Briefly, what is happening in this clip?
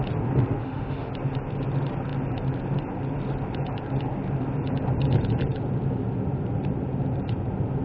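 Cabin noise of a Suzuki Wagon R (MH23S) driving at a steady speed: its 660 cc three-cylinder engine runs under a steady hum of road and tyre noise, heard from inside the car as it passes through a road tunnel.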